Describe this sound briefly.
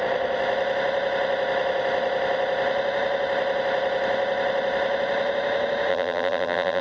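Radio-controlled Liebherr 741 model bulldozer driving, a steady mechanical whine from its drive.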